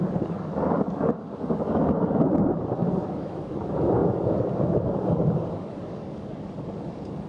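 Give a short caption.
Thunderstorm: a low steady background.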